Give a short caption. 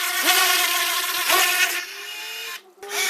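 Pressure washer spraying a freshly degreased engine block: a steady hiss of spray with a whine from the machine, cutting out briefly a few times.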